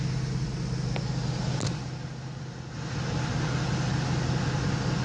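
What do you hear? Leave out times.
Car engine idling steadily.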